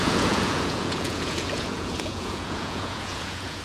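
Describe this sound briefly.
Small surf washing up the beach.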